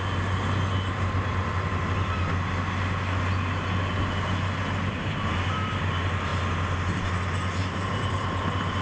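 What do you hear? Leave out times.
Diesel engines of a Komatsu crawler bulldozer and a dump truck running steadily under load, a constant low drone.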